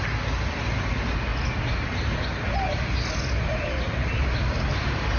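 Outdoor street ambience: a steady low rumble and hiss, with a few faint bird chirps about two to three seconds in.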